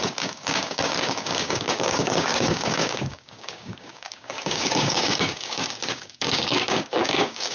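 Large sheet of plastic bubble-cushion packaging crinkling and crackling as it is handled and pulled about, pausing briefly about three and a half seconds in.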